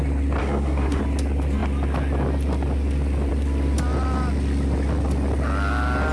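Passenger ferry's engine running with a steady low drone, wind buffeting the microphone over it. About three and a half seconds in, and again near the end, a man lets out drawn-out, wordless yells.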